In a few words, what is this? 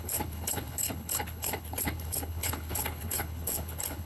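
ratchet wrench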